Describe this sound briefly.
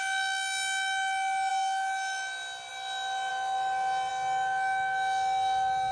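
Tornado warning siren sounding a continuous wail, held at one steady pitch, its loudness swelling and fading slightly.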